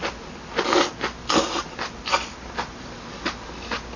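A person chewing a mouthful of bun cha noodles, with several short, irregular chewing and crunching noises.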